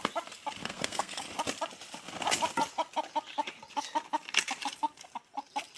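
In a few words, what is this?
hen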